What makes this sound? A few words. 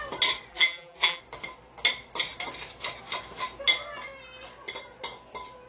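cooking utensil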